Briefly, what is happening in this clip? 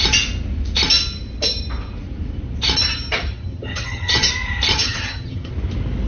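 Airsoft rifle being test-fired to zero its scope.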